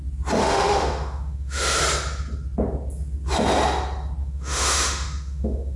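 A man breathing deeply in and out, one breath about every second, timed to the lifts of a barbell bench press. A steady low hum sits underneath.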